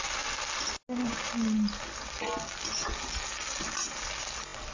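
Onion-garlic-ginger masala paste, then chopped tomatoes, sizzling in hot oil in a metal wok while a spatula stirs and scrapes, tapping against the pan a few times. A brief dead gap about a second in, then a short low hum just after it.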